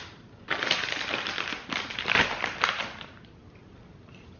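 Clear plastic snack bag of cheese popcorn crinkling loudly as it is handled and put down, starting about half a second in and lasting about two and a half seconds.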